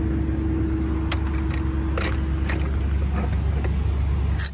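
Reefer trailer's refrigeration unit running with a steady low drone while the stainless rear door is swung shut: a few light metallic clicks from the door hardware, then one sharp clunk near the end as the door shuts.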